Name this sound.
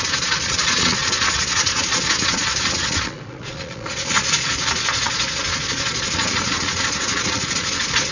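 sandpaper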